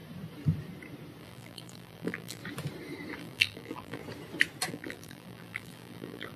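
Plastic fork and knife working through a soft chocolate cake on a wooden board: soft squishing, with a few sharp clicks of the plastic cutlery, the loudest about three and a half and four and a half seconds in.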